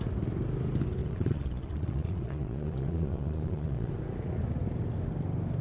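Electric cargo bike being ridden on a street: a steady low rumble of tyres and road, with a couple of light rattles about a second in.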